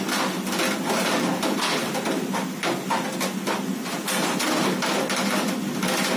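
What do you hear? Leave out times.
Heavy rain heard from behind a closed window: raindrops striking the glass and sill in many irregular taps and clicks over a steady hiss of the downpour.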